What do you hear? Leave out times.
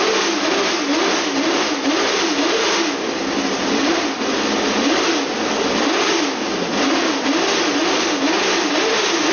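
Honda 1960s V12 Formula One engine running stationary.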